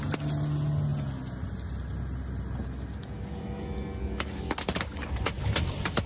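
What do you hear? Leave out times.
A car tyre rolling over long water-filled balloons, bursting them in rapid runs of sharp pops, over the steady low hum of the car's engine.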